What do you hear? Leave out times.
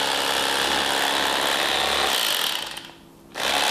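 Electric fillet knife running with a steady buzz as its blades saw through goose breast.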